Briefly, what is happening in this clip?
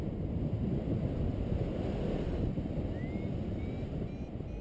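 Wind rushing over the microphone of a paraglider in flight, with a variometer beeping in short, high pips, the beeping that signals the glider is climbing.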